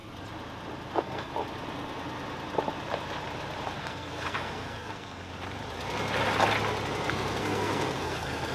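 A four-wheel-drive wagon's engine running under load as it crawls up a stepped rock ledge, growing louder from about six seconds in. Tyres crunch over the rock, with a few sharp knocks.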